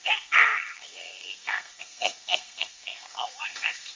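A man's voice laughing and exclaiming in short bursts, loudest about half a second in.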